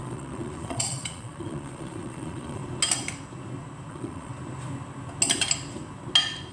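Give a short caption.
A spoon clinking and scraping against a ceramic bowl and baking dish as a tomato and olive mixture is spooned out.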